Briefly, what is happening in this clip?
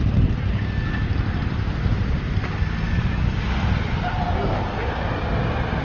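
Street traffic at a city crossing.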